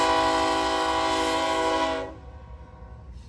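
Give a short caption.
Freight diesel locomotive's multi-chime air horn sounding four blasts: long, short, long, and a last long one that is quieter. Underneath is the low rumble of the train's engines and cars.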